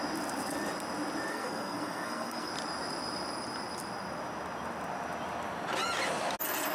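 A Toronto Flexity Outlook low-floor streetcar rolls slowly along the loop track, giving a steady running noise. A short wavering squeal comes about five and a half seconds in. Near the end the sound breaks off abruptly into louder street and vehicle noise.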